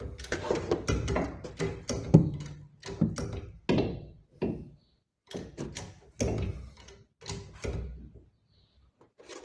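Repeated short knocks and clunks, one or two a second, from the car's rear suspension being worked by hand and jack: the coil spring is being compressed further so the shock absorber will reach its mount.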